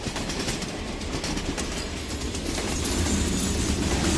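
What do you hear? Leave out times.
Train wheels on rail heard from aboard a moving passenger train while another passenger train passes close alongside.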